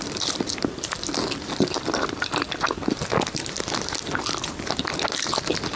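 Close-miked bites and chewing of a soft, sticky green glutinous rice cake (qingtuan) filled with strawberry pork floss: irregular wet mouth clicks and smacks, with a louder cluster near the end.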